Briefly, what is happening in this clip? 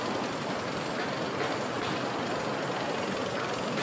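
Construction-site noise: a steady mechanical din with a few short knocks scattered through it.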